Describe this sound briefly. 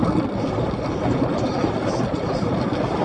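Steady rush of wind buffeting a Garmin VIRB action camera's microphone on a bicycle moving at about 24 mph.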